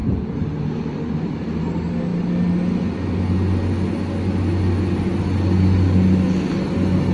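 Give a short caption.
Class 175 diesel multiple unit running past along the platform, its underfloor diesel engines droning with a faint high whine.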